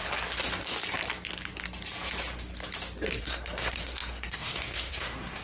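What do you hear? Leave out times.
Thin plastic wrappers of Trolli gummy lizard packets crinkling in irregular crackles as they are handled and pulled open.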